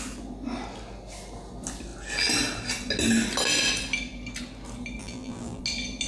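Metal forks clinking and clattering against a glass plate of noodles, with a few sharp strikes about two and a half to three and a half seconds in. Quieter slurping of noodles comes at the start.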